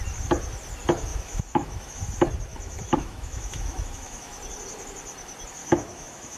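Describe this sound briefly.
Insect chorus: a steady, high, pulsing trill. Sharp knocks or clicks come at irregular intervals.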